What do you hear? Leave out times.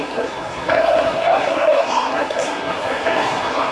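Live pitch-side sound of a football match with few spectators: the thud of the ball being kicked and players' distant calls across the pitch.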